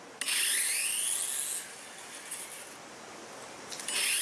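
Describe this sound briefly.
A micro RC car's small electric motor and gears whining in repeated short bursts, rising and falling in pitch as it speeds up and brakes. Its tyres scrub on the concrete floor in between.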